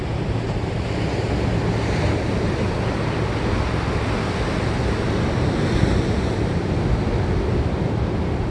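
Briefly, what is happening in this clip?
Pacific Ocean surf breaking and washing ashore: a steady wash of water noise with a deep rumble, swelling with several louder surges of breaking waves.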